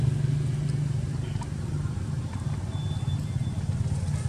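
An engine running steadily with a low, even hum. Right at the start a short high call falls sharply in pitch.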